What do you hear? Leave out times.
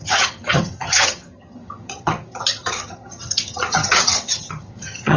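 Hands opening a trading card box and handling its packaging: repeated bursts of cardboard scraping, rustling and light clacks.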